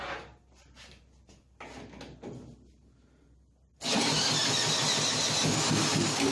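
An electric drill spins over the 125 cc four-stroke engine of a 1959 Mitsubishi Silver Pigeon scooter to crank it, with gasoline squirted in as a primer. It starts loud and suddenly about four seconds in, the drill's whine over the engine turning over. Before that there are a few brief handling noises.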